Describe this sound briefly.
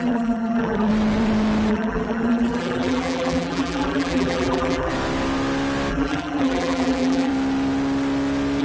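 Oreca 07 LMP2 prototype's Gibson V8 racing engine at speed, heard from the cockpit.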